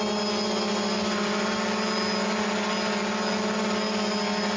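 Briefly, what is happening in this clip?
DJI Phantom quadcopter's propellers and motors humming steadily, a constant high-pitched drone with no change in pitch.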